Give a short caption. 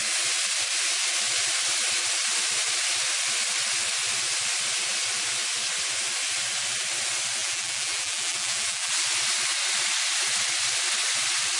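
Marinated chicken and vegetable kebabs sizzling loudly and steadily on a hot ridged grill pan, the hiss swelling a little as more skewers are laid down.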